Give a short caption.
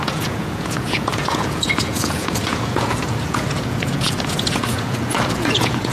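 Tennis balls bouncing on a hard court and being struck by rackets: sharp, irregular pops throughout.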